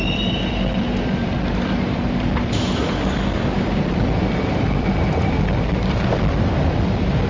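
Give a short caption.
Singapore MRT train at the platform, running with a steady rumble.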